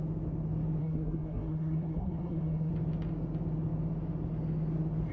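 Flatbed tow truck's engine idling with a steady low hum.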